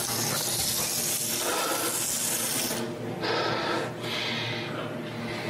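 Tap water running into a sink while a man splashes his face, cutting off about two and a half seconds in as the tap is shut; then a few breaths.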